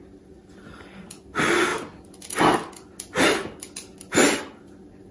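A person blowing hard at a cupcake's birthday candle four times, short rushes of breath about a second apart, the first the longest. The candle is a trick relighting one that stays lit, so the puffs are repeated.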